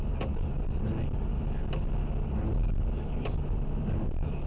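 Car driving along a road, heard from inside the cabin: a loud, steady engine and tyre rumble, with a sharp click roughly every second and a half.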